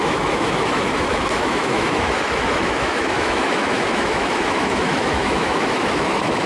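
Shallow river water running fast over a pebble bed: a steady rushing and rippling of flowing water.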